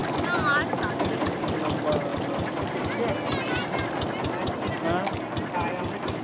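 Long-tail boat engine running steadily with a fast, even beat. Voices call out over it now and then.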